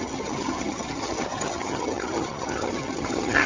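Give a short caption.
Motorcycle engines running behind racing bullock carts, over a steady wash of wind and road noise.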